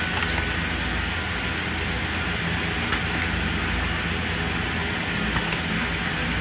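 Steady hiss with a low hum underneath, broken by two short sharp clicks, one just after the start and one about three seconds in.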